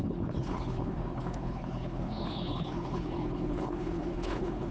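Jaguar XF R-S's 5.0-litre supercharged V8 idling steadily, with a few light clicks over it.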